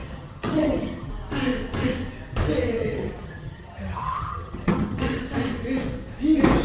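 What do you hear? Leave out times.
Punches smacking into focus mitts during pad work: a few sharp thuds.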